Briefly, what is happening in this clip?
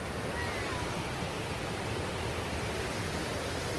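Mountain creek rushing down over rocks in white-water cascades: a steady, loud roar of falling water that does not let up.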